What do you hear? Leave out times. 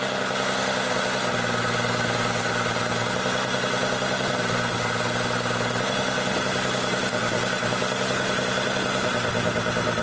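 V6 engine running steadily under load while brake-torqued, as each spark plug wire is sparked to ground in turn to hunt for a misfire that only shows under load.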